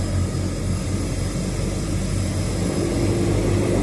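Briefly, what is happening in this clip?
De Havilland Canada Twin Otter seaplane's Pratt & Whitney PT6A turboprop engine and propeller droning steadily, heard from inside the cabin.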